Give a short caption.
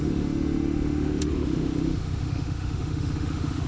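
Yamaha R15 v2's single-cylinder engine running under way, its pitch rising and falling with the throttle and dropping off briefly several times.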